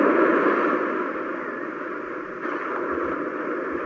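Aurora projector lamp's built-in speaker playing one of its built-in ambient sound tracks: a steady rushing noise with no deep bass, which shifts slightly about two and a half seconds in.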